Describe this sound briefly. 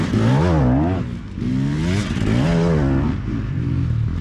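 An enduro motorcycle engine revving hard and backing off again and again. Its pitch climbs as it accelerates and drops sharply each time the throttle closes, several times over.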